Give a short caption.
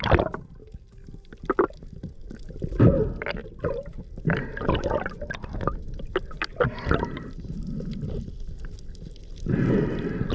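Irregular rushes of seawater sloshing and gurgling around an action camera held at and just under the surface, with muffled, voice-like sounds mixed in.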